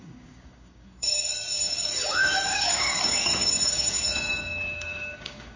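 A bell rings, starting suddenly about half a second in and holding steady for about three seconds before fading out, likely a school-bell cue for the scene change.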